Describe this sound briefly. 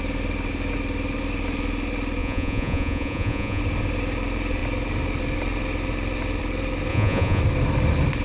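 Motorcycle engine running steadily at low speed, heard from a camera mounted on the bike.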